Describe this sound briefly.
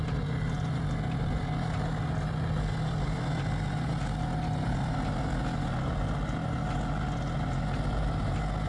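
Wacker Neuson RD12 ride-on tandem drum roller's diesel engine running steadily with a low hum as the roller travels over crushed recycled asphalt, compacting it.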